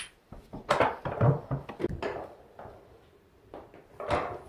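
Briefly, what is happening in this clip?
Metal parts of a Showa motorcycle rear shock absorber being handled and fitted together: a series of separate clinks and knocks.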